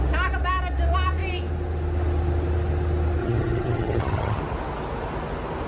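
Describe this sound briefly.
Old Ford E350 shuttle bus under way, heard from inside the cab.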